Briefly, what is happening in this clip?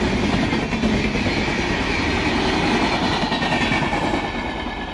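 Express train hauled by an electric locomotive passing at speed.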